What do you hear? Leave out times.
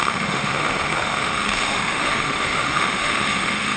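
Turbine helicopter landing close overhead.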